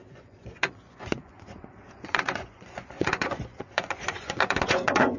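Plastic dash panel of a 2001 Ford Windstar being pried off with a screwdriver: a few sharp clicks, then a dense run of cracking and creaking in the second half as its stuck retaining clips are forced loose.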